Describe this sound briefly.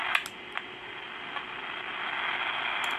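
uSDX (uSDR) shortwave transceiver receiving on the 40-metre band in single sideband, putting out a steady hiss of band noise while it is tuned, with no station heard.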